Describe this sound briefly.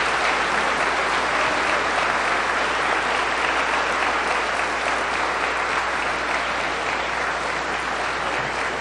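A large audience applauding steadily.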